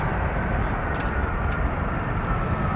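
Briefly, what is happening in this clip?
Boeing 737 MAX jet's CFM LEAP-1B turbofan engines running as the airliner moves along the runway.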